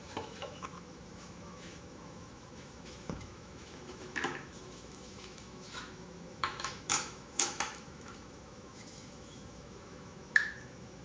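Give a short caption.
Scattered small clicks, taps and clinks of paint jars and a brush being handled while paint is picked up for mixing.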